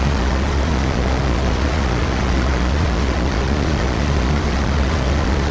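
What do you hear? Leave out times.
Cessna 172's piston engine and propeller running steadily in cruise flight: a constant low drone with a wide rush of air noise over it.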